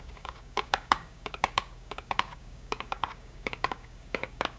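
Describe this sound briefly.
Long fingernails tapping and scratching on a paperboard product box in a run of sharp, quick taps.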